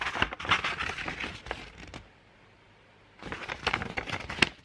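A paper scroll rustling and crinkling as it is handled and shifted, in two bursts: one of about two seconds at the start and a shorter one near the end.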